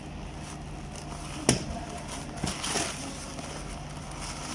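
Handling noise from a knife and a ferrite transformer core: one sharp click a little under two seconds in, then a short crackly rustle about a second later, over a steady low electrical hum.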